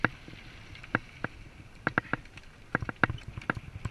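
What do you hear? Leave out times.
Mountain bike rolling along a rough farm lane: a low rumble of tyres and wind on the microphone, with frequent irregular clicks and rattles from the bike.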